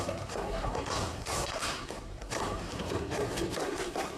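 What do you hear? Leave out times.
A metal kitchen knife clicking and scraping against the hard shell of a giant mussel as it is worked into the shell to cut it open: a quick, irregular run of sharp clicks and taps.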